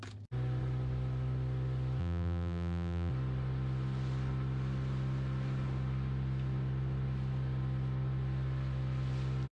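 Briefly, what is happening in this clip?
Boat engine running steadily.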